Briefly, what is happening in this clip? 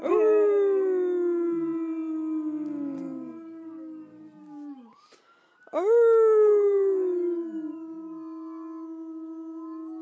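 Alaskan malamutes howling in long drawn-out howls.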